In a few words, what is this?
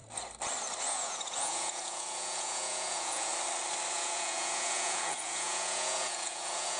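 power drill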